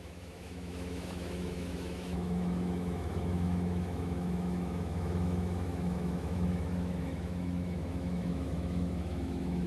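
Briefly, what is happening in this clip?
Motorboat engine running under way, with a steady hum.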